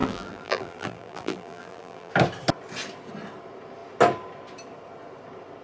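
A wooden drawer scraping as it slides out of a cabinet, then a series of knocks and clatters as kitchenware is handled. About three and a half seconds in, a stainless steel bowl knocks and rings briefly.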